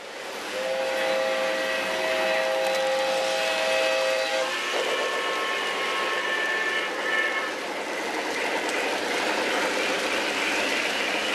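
O-gauge model trains rattling over three-rail track with a steady clatter of wheels. Over it the locomotives' sound systems give two sustained multi-note signals: one for about four seconds, then a higher-pitched one for about three seconds.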